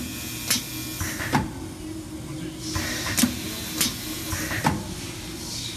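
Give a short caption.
Automatic film packaging machine cycling at 18 bags a minute.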